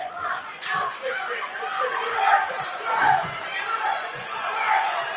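Distant voices calling out around a boxing ring in a large hall, faint and overlapping.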